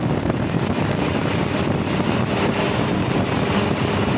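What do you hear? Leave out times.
Triumph Tiger 1200's three-cylinder engine running steadily at highway cruising speed, under a constant rush of wind noise on the microphone.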